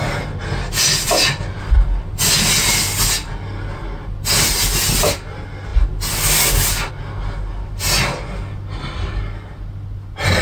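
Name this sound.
breathing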